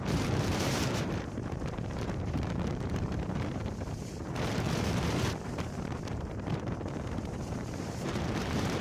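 Wind buffeting a handheld phone's microphone during a fast ski run, mixed with the hiss of skis over the snow. The hiss swells three times: about half a second in, midway, and near the end.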